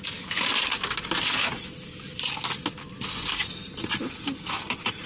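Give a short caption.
Paper takeout bag rustling and a cardboard burger clamshell being handled and opened.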